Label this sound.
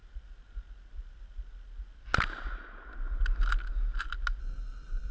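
rifle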